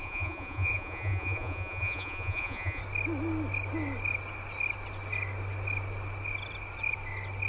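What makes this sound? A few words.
cricket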